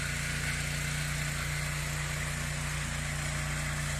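Motor hoe (rotary garden tiller) engine running steadily while tilling garden soil.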